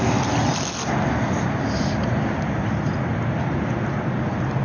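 Steady rumble and hiss of road traffic.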